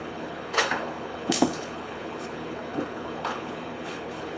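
Metal parts of a coilover assembly clinking and knocking as they are handled and fitted: two sharp clinks about a half and one and a half seconds in, the second the loudest, then a few lighter taps, over a steady background hum.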